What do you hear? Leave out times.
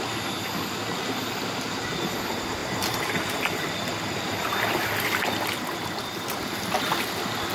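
Steady rush of flowing mineral-spring water.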